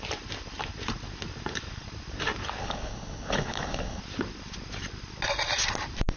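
Thick block-laying adhesive being stirred by hand with a paddle mixer in a plastic bucket: irregular wet squelches and scrapes, with no drill motor running.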